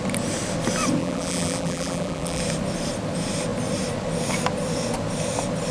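A newborn baby's faint breathing, soft and repeated, over a steady low hum.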